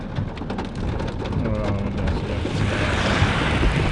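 Hail pattering on a car's roof and glass, heard from inside the car as a dense run of quick ticks. Near the end the hiss of the storm swells as the side window comes down.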